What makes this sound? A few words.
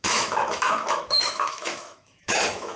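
toy gun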